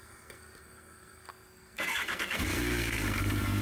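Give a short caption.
Kawasaki Ninja's inline-four engine being started. A click as the ignition key is turned and a faint hum while the ignition is on.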